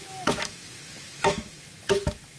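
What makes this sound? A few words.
wood chopping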